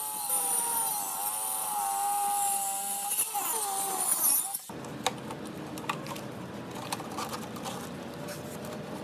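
Angle grinder running and cutting into a wooden console board, its whine dipping in pitch as the disc bites and then winding down about four seconds in. After it stops, light clicks and knocks of the board and a screen being handled.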